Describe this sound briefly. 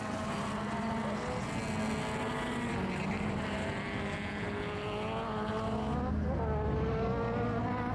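Engines of several autocross touring cars revving hard at once, their pitches overlapping and repeatedly rising and dropping with throttle and gear changes as the pack races past.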